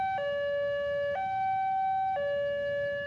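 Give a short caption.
Indonesian railway level-crossing alarm sounding from its horn loudspeakers.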